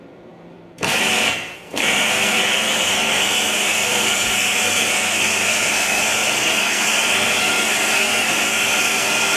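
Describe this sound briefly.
Very-high-pressure water jet from a robotic pressure washer spraying a wall, a loud steady hiss.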